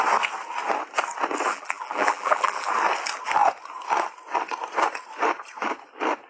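Shaved ice coated in matcha and milk powder being chewed close to a clip-on microphone: a steady run of crisp crunches, several a second.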